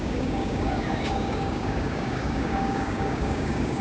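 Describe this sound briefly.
Steady outdoor city noise: a low, even rumble of distant traffic with a faint steady hum above it.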